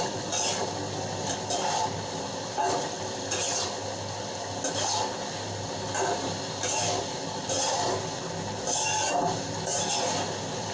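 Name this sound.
spatula stirring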